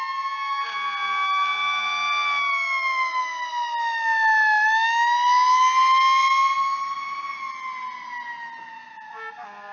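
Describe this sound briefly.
Fire truck sirens as the apparatus drive off.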